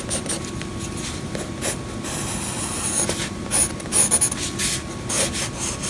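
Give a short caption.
Graphite pencil scratching on sketchbook paper, faintly: short separate strokes.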